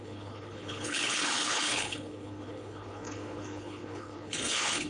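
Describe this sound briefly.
Sewing machine stitching a seam through fabric panels backed with stay.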